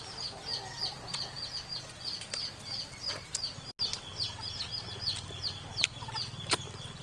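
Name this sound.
chicken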